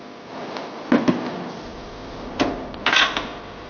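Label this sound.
spoon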